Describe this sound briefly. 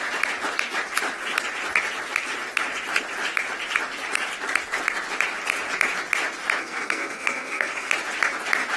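Audience applauding.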